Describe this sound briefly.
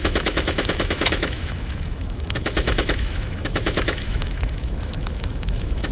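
Rapid machine-gun fire rattles on steadily in a battle soundtrack.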